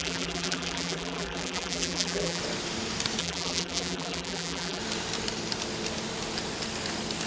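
Kato E233 Chuo Line N-scale model train running along the track: a steady, quiet motor whir with scattered light ticks of the wheels on the rails.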